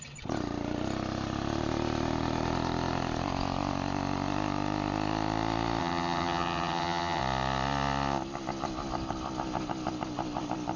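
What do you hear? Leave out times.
Zeda PK80 66cc two-stroke motorized-bicycle engine running under load.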